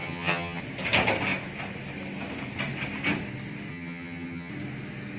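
An engine running steadily at idle, with a few short scuffing or knocking noises over it in the first part.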